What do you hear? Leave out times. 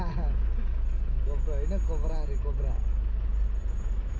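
Steady low rumble of a vehicle's engine and tyres heard from inside the cab while driving in traffic, with short bursts of voices or laughter.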